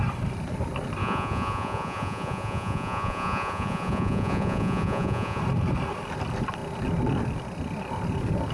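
Wind rushing over the microphone and a low rumble from a mountain bike rolling along a paved alley, swelling and easing as it goes.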